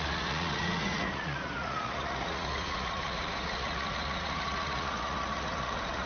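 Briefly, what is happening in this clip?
Cat 631E scraper's diesel engine running steadily, with a thin high whine.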